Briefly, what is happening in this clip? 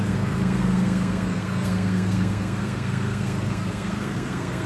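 Steady drone of a motor vehicle in motion, a low engine hum over road noise, unbroken throughout.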